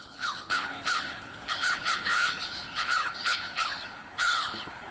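A flock of birds calling, many short calls in quick succession, two or three a second, some overlapping.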